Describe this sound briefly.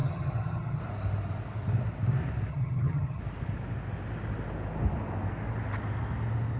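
1998 Ducati ST2's 944 cc V-twin engine approaching from a distance, its pitch rising and dropping several times as it is taken up through the gears.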